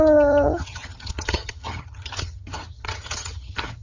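Thick yellow slime being squeezed and kneaded by hands, making a dense run of small crackling, popping clicks.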